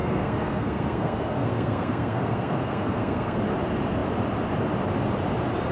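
Shinkansen train running past on the elevated track: a steady rushing noise of wheels and running gear, with no distinct knocks.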